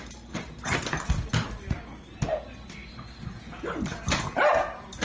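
A dog barking, with one loud bark near the end and scattered short clicks and knocks before it.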